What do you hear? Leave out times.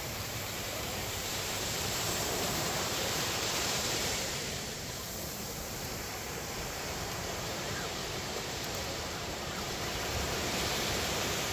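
Ocean surf.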